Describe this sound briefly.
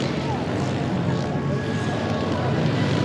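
Several 110cc four-stroke, single-cylinder automatic-clutch youth dirt bikes racing on a motocross track. Their engines rev up and down through jumps and corners, the pitch rising and falling as bikes pass.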